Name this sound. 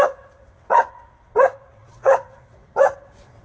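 dog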